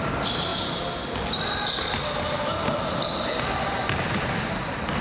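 A basketball game in an echoing gym: the ball knocks repeatedly on the court as it is dribbled, with short high squeaks from sneakers and players' voices.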